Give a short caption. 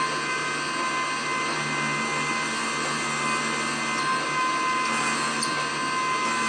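Small milling machine's spindle motor spinning up.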